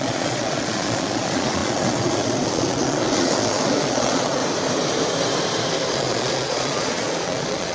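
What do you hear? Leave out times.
A towed line of gravity carts (goitiberas) rolling past on asphalt.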